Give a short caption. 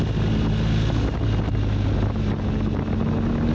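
BMW R1250 RT's boxer twin engine under way.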